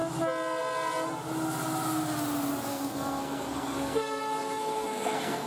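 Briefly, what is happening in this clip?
A WDP4 EMD two-stroke diesel locomotive passing at speed.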